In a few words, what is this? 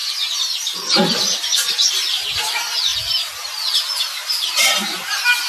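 birds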